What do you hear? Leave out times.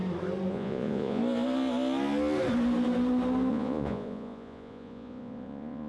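Racing car engines at full throttle as hillclimb cars run past one after another.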